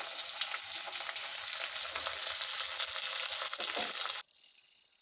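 Spice paste, tomatoes and onions sizzling in hot oil and ghee in a wok, a steady crackling hiss that cuts off abruptly about four seconds in.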